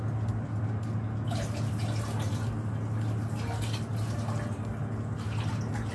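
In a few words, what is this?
running water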